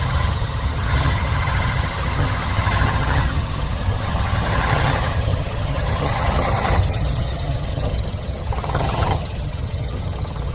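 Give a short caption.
Eicher 485 tractor's three-cylinder air-cooled diesel engine running under load as it tows a fully loaded trolley.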